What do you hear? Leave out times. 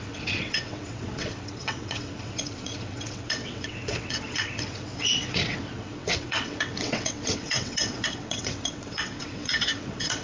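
Metal feeding tweezers clicking and tapping as ground turkey is picked from a clear plastic tub and fed to a tegu.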